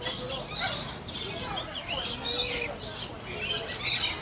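Lorikeets and lories calling together: a dense, continuous chatter of overlapping high squawks and chirps.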